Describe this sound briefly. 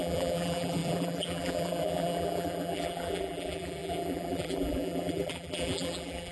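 Skateboard wheels rolling over concrete, the rumble swelling and fading as the boards speed up and slow down, with several sharp clacks of boards hitting the ground.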